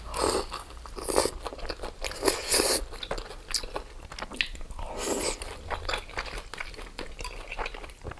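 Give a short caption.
Close-miked eating sounds: biting into and chewing large soft steamed dumplings, with many short mouth clicks throughout.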